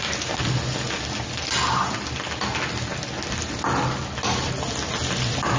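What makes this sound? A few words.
frying food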